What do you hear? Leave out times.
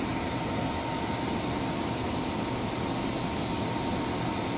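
Steady drone of idling Irish Rail InterCity diesel railcars.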